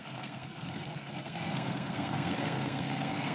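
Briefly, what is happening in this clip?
Jacobs radial aircraft engine running on a test stand, spinning its propeller.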